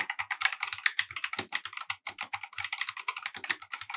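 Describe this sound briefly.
Fast continuous typing on a Corsair K70 RGB TKL OPX tenkeyless mechanical keyboard with OPX linear optical (red) switches: a dense run of keystroke clacks.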